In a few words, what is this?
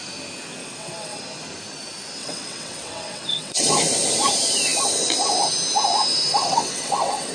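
animal call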